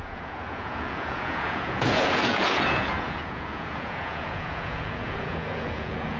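Vehicle collision: a sudden loud crash of impact and breaking glass about two seconds in, its clatter dying away over about a second. Steady traffic noise runs underneath.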